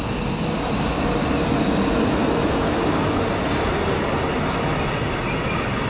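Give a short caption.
A train passing on the line.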